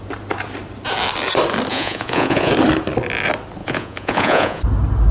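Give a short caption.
Clear plastic film crinkling and crackling as it is peeled off a black plastic takeaway thali tray, starting with a few sharp clicks and growing busier.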